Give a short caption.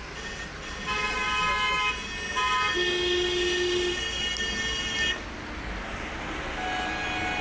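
Vehicle horns honking in road traffic.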